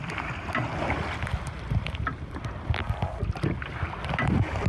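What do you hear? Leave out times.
Ocean rowing boat under oars: a run of irregular sharp knocks as the oars work in their rowlocks through the strokes, over a low water-and-hull haze.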